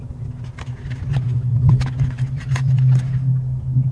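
Paintbrush working thick acrylic gouache on a watercolor postcard: a run of faint, irregular soft scrapes and ticks for a couple of seconds, starting about a second in and stopping just before the end, over a low steady hum.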